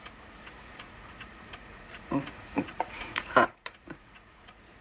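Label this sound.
clock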